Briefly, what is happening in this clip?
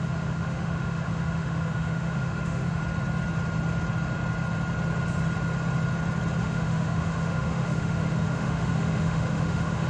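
Heavy farm machinery running steadily: a loud engine hum with a thin steady whine on top.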